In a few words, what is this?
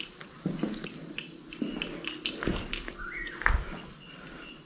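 footsteps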